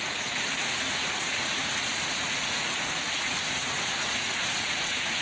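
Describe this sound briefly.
Steady rain falling on a wet stone-paved yard, the drops splashing on the flagstones in an even, unbroken hiss.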